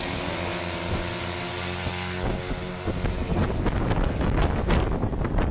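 Homemade propeller-driven rail trolley: its small engine runs steadily, then revs up about two seconds in as the trolley pulls away. The propeller blast buffets the microphone.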